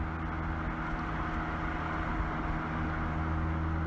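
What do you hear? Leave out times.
Mazda Roadster's engine and exhaust running steadily at low revs while cruising, a low even drone that holds its pitch, over a hiss of tyre and road noise.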